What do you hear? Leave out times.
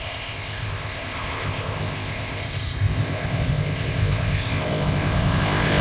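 Class 66 diesel-electric freight locomotive.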